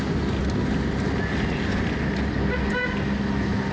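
Steady road and engine rumble of a moving vehicle, with a vehicle horn tooted twice in quick succession about three seconds in.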